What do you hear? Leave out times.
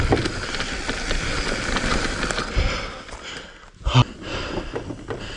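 Full-suspension mountain bike riding down a rough dirt trail: tyres rolling over dirt, rocks and roots, with rattles and knocks from the bike over bumps.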